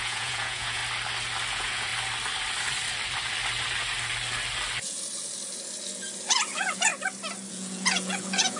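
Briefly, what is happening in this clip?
Chicken pakodi batter frying in a kadai of hot oil, a steady sizzle.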